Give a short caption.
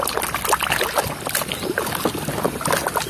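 Hands swishing and scrubbing a plastic toy car in a basin of muddy, soapy water.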